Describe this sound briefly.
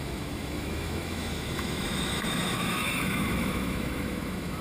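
A car driving past on the road, faint.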